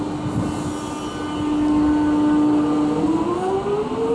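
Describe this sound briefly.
Alstom X'Trapolis 100 electric train pulling away: its traction motors give a steady whine.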